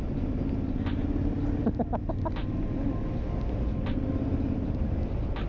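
2017 Triumph Street Scrambler's 900 cc parallel-twin engine running at a steady cruise, with wind rumbling on the microphone.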